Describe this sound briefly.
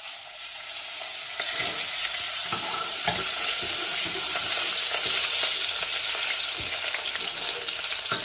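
Diced beef sizzling in hot oil in a stainless steel pot while it is stirred with a wooden spoon, with occasional light knocks of the spoon against the pot.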